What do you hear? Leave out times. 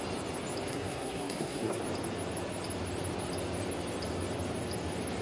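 Scale model conveyor belts running steadily, loose material pouring off the head pulley into a hopper.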